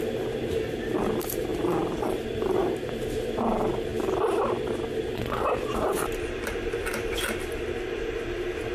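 A Shih Tzu puppy pressed against the microphone: an irregular run of short rustling, scuffing noises from its fur and nose rubbing on it, with a few sharp clicks near the middle, over a steady hum.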